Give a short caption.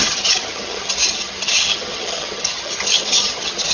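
Spatula scraping and scooping thick wet ceramic slurry from a plastic tub and daubing it onto a crucible: scattered light scrapes, taps and clicks, with a few louder scrapes.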